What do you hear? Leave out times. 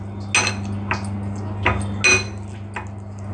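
A steel spoon clinking and scraping against a ceramic plate while mixing a moist spice stuffing.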